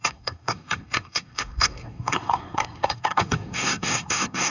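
Small handheld herb grinder being worked over cannabis: a quick run of sharp clicks from its parts, about four or five a second, then near the end rhythmic rasping as it is twisted to grind, about four strokes a second.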